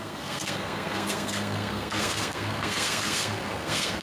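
Bristle brush swept in quick strokes over the plastic inner tray and membrane of an opened computer keyboard, brushing off dust: a string of faint, short swishes at irregular intervals.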